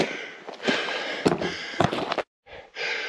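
A hiker breathing hard on a steep climb: three long, heavy breaths, with footsteps crunching on loose scree between them. The sound cuts out briefly near the end.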